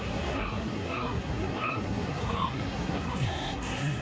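Ocean surf washing steadily, with short bird calls that each drop in pitch, repeating every half second or so.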